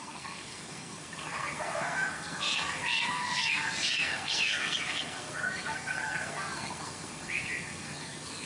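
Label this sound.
birds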